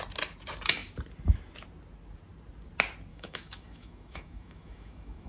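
Scissors snipping open a small face-mask sachet, then the packet being handled: faint, scattered sharp clicks and crinkles, with a soft low thump about one and a half seconds in.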